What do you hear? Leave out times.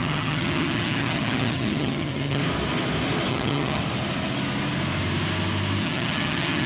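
Mercedes-Benz OF 1318 bus diesel engine running on the move.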